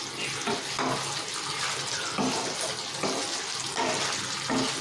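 A spatula stirring chicken and potato curry in a nonstick pan, knocking against the pan sharply about a second in and again near four seconds, with a few lighter knocks, over a steady low sizzle.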